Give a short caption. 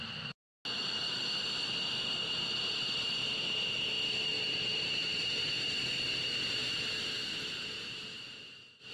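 F-15C Eagle twin-engine fighter jets taxiing at low power: a steady high-pitched turbine whine over a rushing jet noise.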